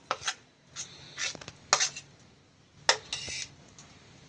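A spoon clinking and scraping against bowls as thick hung curd is scooped into a glass mixing bowl. The clinks come sharp and irregular, with a short scrape about three and a half seconds in.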